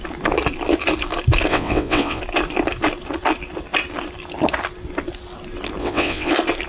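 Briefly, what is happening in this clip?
Close-miked slurping and chewing of black-sauce instant noodles.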